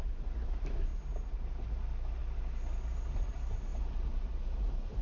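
A car driving slowly over a rough dirt bush track, heard from inside the cabin: a steady low rumble of engine and tyres, with a few light knocks and rattles from the bumpy ground.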